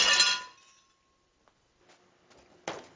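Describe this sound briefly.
Stacked stemmed drinking glasses shattering as they are smashed with a toilet paper holder: three loud bursts of breaking glass, each cut off abruptly. A few small clinks follow.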